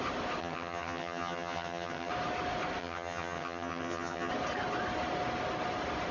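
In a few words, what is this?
background hum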